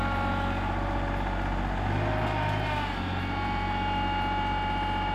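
Rural King RK24 compact tractor's engine running hard at high revs, under load as it pulls a tree stump through a 4-to-1 snatch-block rigging. Its pitch dips briefly about two to three seconds in.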